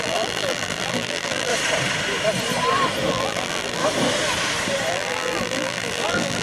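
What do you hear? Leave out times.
Narrow-gauge steam locomotive Mh.6 running slowly past, its wheels clicking over the rails and its steam hissing.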